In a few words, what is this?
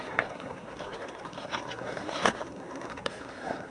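fish splashing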